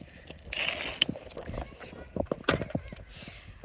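Irregular clicks and knocks with a short rush of noise about a second in: a bicycle rattling and its rider's handheld camera being jostled as the bike comes to a stop.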